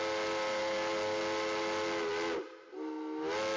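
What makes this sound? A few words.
steam whistle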